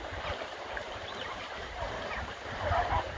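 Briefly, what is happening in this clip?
Wind buffeting the microphone.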